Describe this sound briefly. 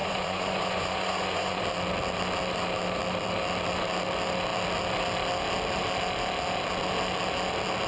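Electric motors and propellers of an FPV tricopter running in flight, heard from a camera mounted on the craft: a steady buzz with several held tones that waver slightly.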